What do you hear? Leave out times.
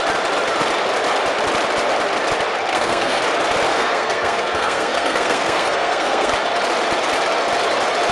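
Fireworks barrage: a dense, continuous rapid crackle of shell bursts and reports, like machine-gun fire.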